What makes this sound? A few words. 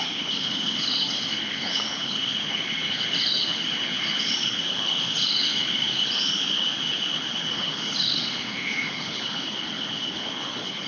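birds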